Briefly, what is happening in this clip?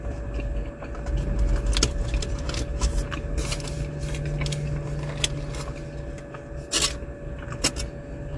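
Aluminium foil wrapper crinkling and rustling in short, scattered crisp bursts as a taco is handled over it.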